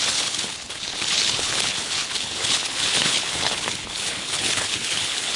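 A whitetail buck's carcass being dragged by its antlers over dry leaf litter, with footsteps crunching through the leaves: a steady rustling with many small crackles.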